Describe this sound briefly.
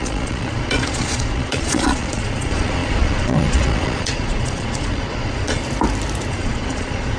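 A rice paddle stirring and scooping cooked rice in a rice cooker's inner pot, making soft scrapes and a scattered handful of light taps against the pot.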